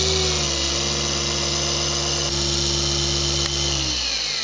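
Dual action polisher with a foam pad running steadily against car paint during a firm finishing polishing pass to take out light ticking. About four seconds in it is switched off and its pitch falls as it spins down.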